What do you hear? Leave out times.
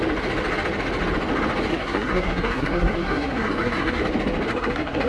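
Steam locomotive running steadily at fast speed, its rapid exhaust chuffs blending into an even, continuous rush, with no whistle.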